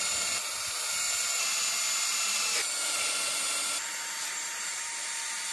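Electric drill spinning a wire wheel brush against a cast-metal coolant housing: a steady motor whine under a dense scratchy hiss, scrubbing off the remnants of an old paper gasket. The pitch and texture shift a couple of times.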